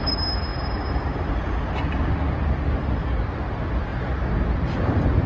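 Train of Sorefame passenger coaches rolling slowly through a rail yard: a low, steady rumble with no distinct clanks or horn.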